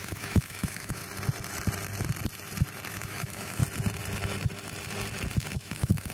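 Stick-welding arc burning two coated electrodes at once on a metal plate: a continuous crackling sizzle broken by irregular sharp pops of spatter.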